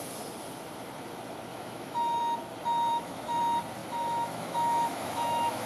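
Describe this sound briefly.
Sterling L9500 tri-axle flatbed truck's diesel engine running as it drives.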